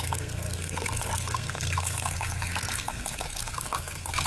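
Water poured over brine shrimp cysts in a plastic mesh strainer, trickling and splashing through into a bowl beneath: rinsing and cooling the decapsulated cysts after the bleach bath. A faint steady low hum runs underneath.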